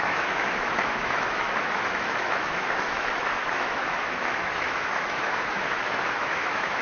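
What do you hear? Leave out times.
Concert audience applauding.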